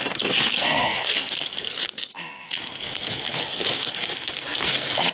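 Leaves and dry grass rubbing and crackling against the microphone, full of scattered sharp clicks and crinkles. The sound cuts off suddenly about four and a half seconds in.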